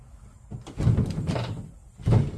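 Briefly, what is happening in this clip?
Wooden interior door being pushed open.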